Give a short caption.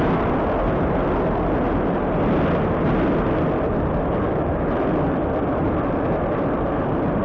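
Moscow metro 81-717.5 train running through a tunnel, heard inside the passenger car: a loud, steady rumble of wheels on rails and running gear.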